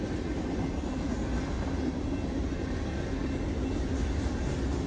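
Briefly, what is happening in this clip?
Freight train's tank cars and boxcars rolling past at close range: a steady, loud rumble of steel wheels on rail with a clickety-clack of wheels over the rail joints and a steady ringing tone over it.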